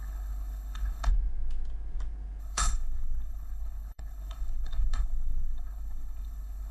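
Computer keyboard typing: scattered, irregular keystrokes, one much louder than the rest about two and a half seconds in, over a steady low hum.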